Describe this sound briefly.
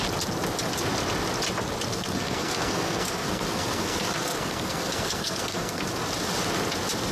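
Heavy rain pelting a car's windshield and roof, heard from inside the cabin as a dense, steady hiss with many fine patters.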